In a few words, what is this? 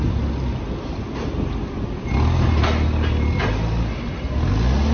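back-up alarm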